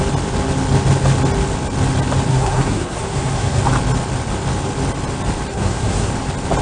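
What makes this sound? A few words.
engine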